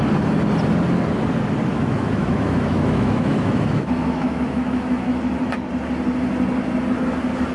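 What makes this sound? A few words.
griddle spatula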